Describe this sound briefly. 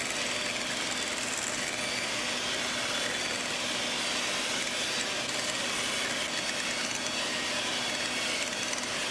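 Electric hand mixer running steadily, its twin beaters whipping double cream, with a constant motor hum and a swishing whir from the beaters in the thickening cream.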